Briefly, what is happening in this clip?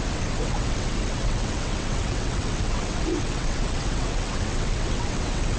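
Outdoor ambience.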